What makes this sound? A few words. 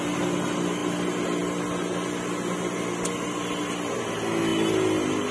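cotton candy machine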